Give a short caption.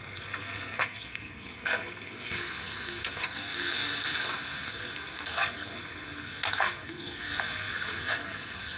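A metal spatula scraping and clinking against a steel wok as food is stir-fried, with the pan sizzling.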